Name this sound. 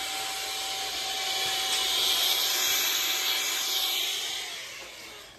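hair dryer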